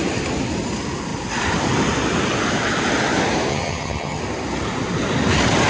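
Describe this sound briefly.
Small ocean waves breaking at the water's edge and washing up the sand.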